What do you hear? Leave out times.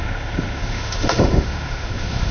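Takeuchi TB216 mini digger's diesel engine running steadily while the homemade hydraulic post driver drops its 55 kg weight onto a 6-inch fence post.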